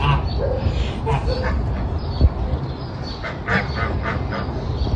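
Domestic waterfowl calling in short honks, scattered through, with a quick run of calls about three and a half seconds in. A single soft knock a little before.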